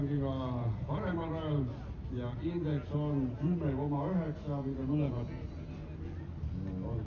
Soundscapes > Other
Wildcards Drag Race 2025
Audix, Drag, Measurement, Microphone, Race, TM1, Wildcards